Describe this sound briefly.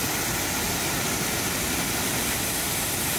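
Muddy floodwater discharging through the spillway of the Bản Mòng dam, a loud, steady rushing of water and spray.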